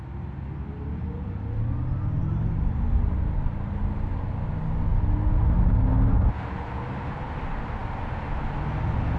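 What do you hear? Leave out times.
Audi R8 e-tron electric sports car on the move.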